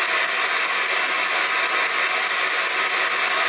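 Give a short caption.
P-SB7 spirit box sweeping through radio frequencies, giving a steady hiss of radio static played through stereo speakers.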